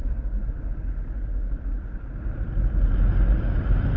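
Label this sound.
wind noise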